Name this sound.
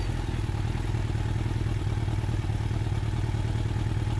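motorcycle engine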